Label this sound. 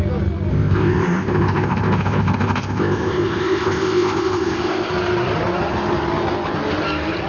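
car engine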